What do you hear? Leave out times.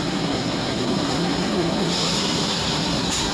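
Asphalt mixing plant machinery running with a steady drone and hum.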